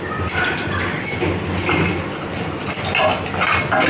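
Metal spoon clinking and scraping against a steel bowl as a thick mixture is scraped out into a steel pan, in a few light clinks that come closer together near the end.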